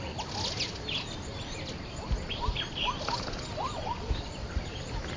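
Savanna ambience: many wild birds chirping and calling in short, quick notes, over a steady high buzz.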